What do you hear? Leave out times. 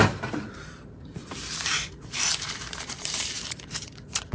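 Cardboard trading-card mega box being opened and its foil-wrapped card packs handled: a few sharp clicks and tears from the box.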